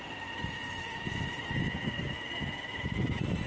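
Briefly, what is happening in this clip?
A child's battery-powered ride-on toy jeep driving on paving: a steady high motor whine.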